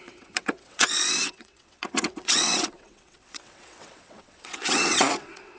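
Cordless drill run in three short trigger bursts, each about half a second, its motor pitch rising and then falling, with a few sharp clicks between bursts.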